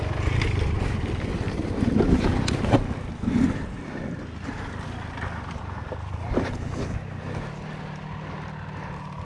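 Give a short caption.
GasGas enduro dirt bike engine running at a steady idle while the bike lies on its side and is pulled upright, with scattered knocks and clatter from the handling.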